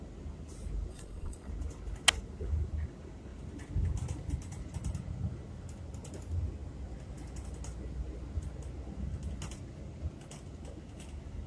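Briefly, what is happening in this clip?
Low rumble of a coach bus driving, heard inside the passenger cabin.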